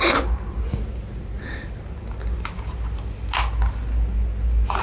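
Hand-held trigger spray bottle spritzing water onto a bathing cockatiel: two short, sharp squirts about three seconds apart. Near the end a rapid pattering starts.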